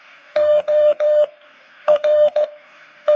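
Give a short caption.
Morse code sent as a single steady mid-pitched beep tone, keyed on and off in short dots and longer dashes with pauses between letters and words.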